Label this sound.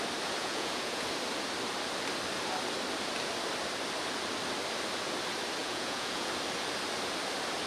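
water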